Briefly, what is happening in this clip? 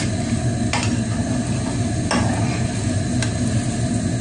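Eggs frying in butter in a nonstick pan with a steady sizzle, while a silicone spatula scrapes and taps against the pan as the eggs are scrambled; about a dozen sharp taps are scattered through it.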